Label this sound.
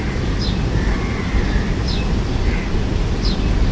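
bird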